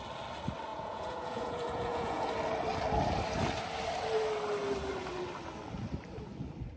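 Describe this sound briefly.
Two Ford F-150 Lightning electric pickups roll slowly past one after the other on wet pavement. Each one swells up and fades away, with tyre hiss and a steady hum from the pickup's low-speed pedestrian warning sound.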